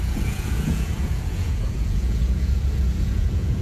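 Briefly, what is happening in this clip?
Steady rumble of a car's engine and tyres on the road, heard from inside the moving car.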